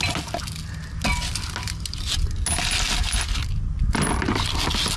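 Several short metallic clinks and knocks of loose steel wheel studs and a hub and rotor being handled and set down on cardboard.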